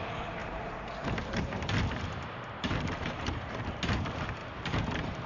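Sharp knocks and clicks of a hockey penalty box's metal-framed glass door and latch being handled, over a steady hum.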